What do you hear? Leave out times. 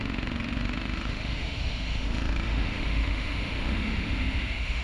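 Yamaha XT660R's single-cylinder four-stroke engine running under way, with wind noise over the microphone.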